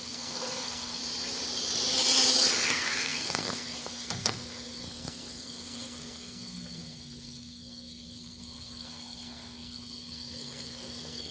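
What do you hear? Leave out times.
HO scale electric model train running around its track, wheels and motor giving a steady high hiss with a low hum beneath.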